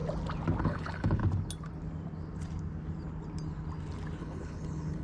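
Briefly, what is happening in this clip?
Knocks and clatter of paddle and gear against a plastic kayak hull, in a few short clusters, over a steady low hum.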